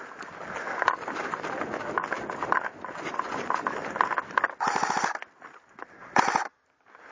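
Crackling and rustling of steps through dry twigs and forest litter, then two short full-auto bursts from an airsoft gun, about four and a half and six seconds in, each a fast rattle of shots.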